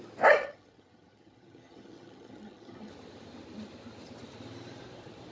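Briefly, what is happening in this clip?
Aspin dog barking in play.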